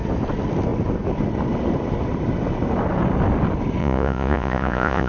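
A vehicle's engine running while it drives along a rough dirt track, mixed with wind buffeting the microphone.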